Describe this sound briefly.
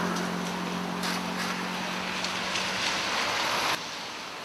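A motor vehicle passing close by on the road.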